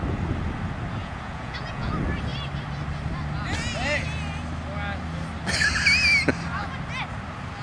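Children shrieking and yelling in high, wavering voices, two outbursts about three and a half and five and a half seconds in, the second the loudest, over a steady low hum.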